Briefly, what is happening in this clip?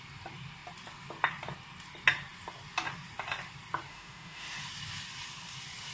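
Chopped onion and garlic sizzling as they drop into hot oil in a frying pan.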